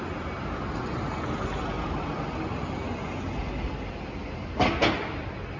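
Steady city street noise with road traffic running past, and two short sharp sounds in quick succession about five seconds in.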